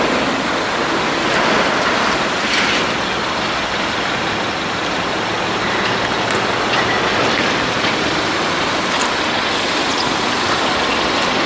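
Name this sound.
car engine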